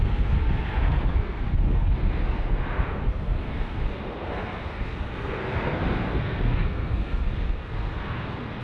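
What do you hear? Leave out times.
Boeing 777-300ER's GE90 jet engines spooling up to takeoff thrust.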